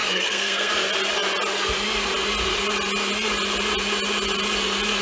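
NutriBullet blender motor running steadily at full speed, blending a thick purée of butternut squash and coconut milk; a deeper rumble joins about one and a half seconds in.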